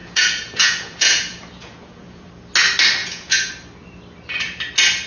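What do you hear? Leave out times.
Torque wrench clicking as the nuts on a VW Type 1 engine's case halves are tightened to 35 foot-pounds.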